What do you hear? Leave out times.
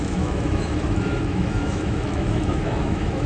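Steady low rumbling room noise around a tabletop charcoal yakiniku grill.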